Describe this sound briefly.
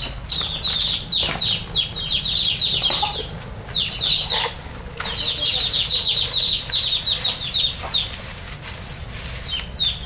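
Birds chirping in quick runs of short, high, falling notes, starting and stopping again and again, with a few faint clicks.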